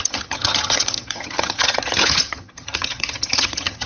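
Foil wrapper of a baseball card pack crinkling and tearing as hands peel it open, with a run of small crackles and a louder burst about two seconds in.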